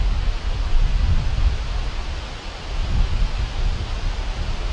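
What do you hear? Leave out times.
Outdoor wind noise: a steady hiss with an uneven, gusting low rumble of wind buffeting the camera microphone.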